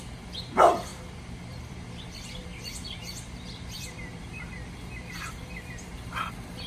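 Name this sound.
dog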